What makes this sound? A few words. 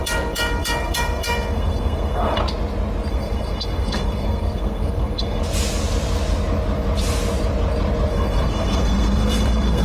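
crossing bell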